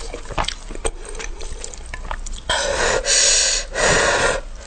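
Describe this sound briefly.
A person slurping rice noodles out of spicy broth and chewing them, in a string of short and drawn-out slurps.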